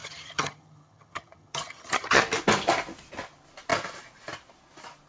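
Hot Wheels blister-packed cars being handled: stiff plastic blisters and card backs clicking and rustling against each other, with a sharp click about half a second in and a busier stretch of rustling in the middle.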